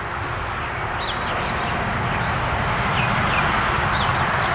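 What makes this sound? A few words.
birds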